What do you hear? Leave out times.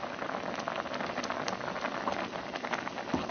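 Potato sujebi soup boiling hard in a pot on high heat, a steady dense bubbling and popping as the dough pieces cook through.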